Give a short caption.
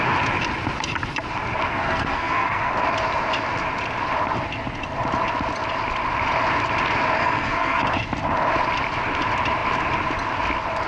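Steady running noise of a vehicle in motion.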